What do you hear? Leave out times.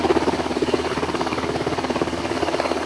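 Sikorsky MH-60S Seahawk helicopter hovering low: steady rotor and twin-turbine engine noise with a high steady whine in places.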